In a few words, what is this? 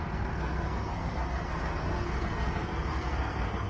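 truck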